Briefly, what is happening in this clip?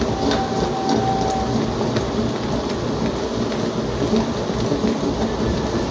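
Beaten eggs frying in oil among amaranth leaves in a kadai on high heat: a steady sizzle with scattered crackles and pops.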